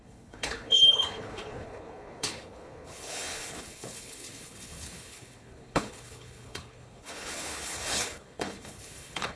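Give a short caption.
Metal baking trays and tart pans clattering and scraping as they are slid onto the racks of a convection oven.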